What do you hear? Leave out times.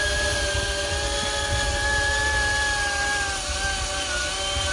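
E-flite V-22 Osprey RC model's small electric motors and propellers whining steadily in flight.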